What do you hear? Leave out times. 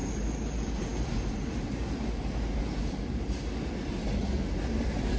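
Freight cars rolling past on steel wheels.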